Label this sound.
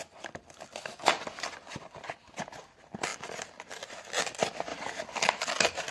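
cardboard box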